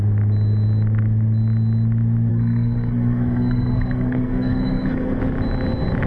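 Volkswagen Golf Mk4 1.9 TDI four-cylinder turbodiesel engine pulling hard, heard from inside the cabin. The engine note drops at once as a gear is changed, then holds steady and climbs slowly, and jumps back up near the end.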